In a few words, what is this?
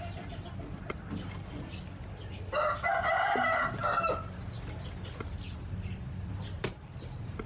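cleaver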